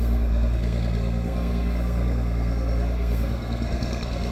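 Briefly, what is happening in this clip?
Ford tandem-axle grain truck's engine running as the truck drives slowly across a yard.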